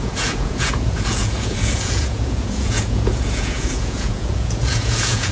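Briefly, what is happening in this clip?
Safety razor scraping through lathered stubble on the cheek, a faint run of many short, quick strokes.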